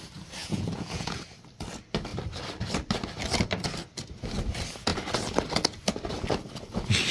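A cat pawing and scrabbling at a nylon pop-up play tunnel: irregular rustling of the fabric with scattered small scratches and taps.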